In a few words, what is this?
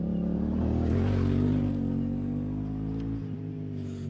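vehicle engine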